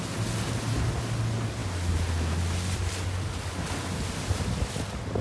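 Wind of about 21 knots buffeting the microphone over choppy sea and breaking waves, with a steady low motor hum underneath that drops slightly in pitch about one and a half seconds in.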